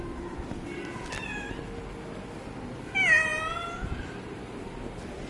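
Young cats meowing: a couple of faint meows early on, then one loud meow about two and a half seconds in, about a second long and falling in pitch.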